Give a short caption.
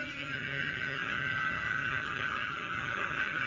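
100cc two-stroke racing kart engine running hard, its revs climbing steadily.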